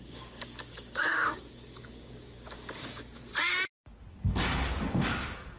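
Orange tabby cat letting out a short, harsh scream with a wavering pitch about three and a half seconds in, while being held and kissed. A loud noisy stretch with no clear tone follows.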